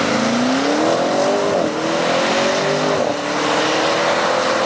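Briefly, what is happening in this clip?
Sports cars, among them an Opel Speedster and a BMW 8 Series, accelerating hard one after another, each engine rising in pitch and dropping back at every upshift, over the hiss of tyres on a wet road.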